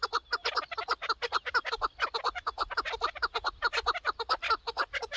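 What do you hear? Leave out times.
Chukar partridges calling.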